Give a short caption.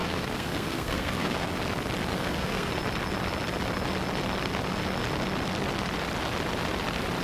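DJI Phantom 2 quadcopter's motors and propellers running steadily, picked up close by the camera on the drone, with wind rush.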